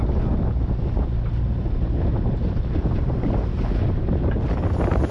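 Strong wind buffeting the microphone over the rush of choppy sea against a small sailing yacht's hull.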